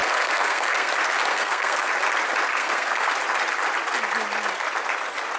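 Audience applauding, dense steady clapping that slowly fades toward the end.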